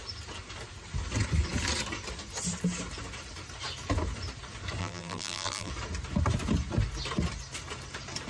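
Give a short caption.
Irregular knocks, clacks and short rattles of a 3/8-inch plywood table with aluminium edging being handled and fitted onto its hinges, which are held by cotter pins.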